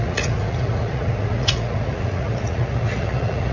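Close-miked chewing with wet mouth and lip smacks, about four sharp clicks over a few seconds, over a steady low hum.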